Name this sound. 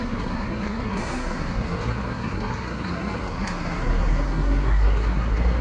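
truck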